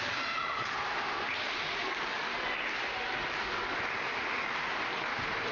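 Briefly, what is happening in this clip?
Wrestling crowd clapping steadily in a hall.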